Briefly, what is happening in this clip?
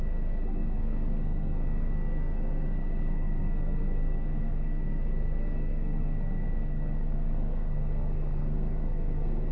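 Twin-engine turbine helicopter running steadily as it taxis slowly along the runway, heard from inside the cockpit: a constant low rotor drone with a steady high turbine whine over it.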